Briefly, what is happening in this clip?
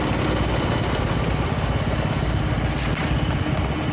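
Dodge Durango's 3.6-litre Pentastar V6 idling steadily with the hood open.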